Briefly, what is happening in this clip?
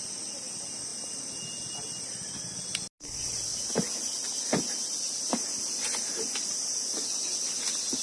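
Steady high-pitched chorus of insects.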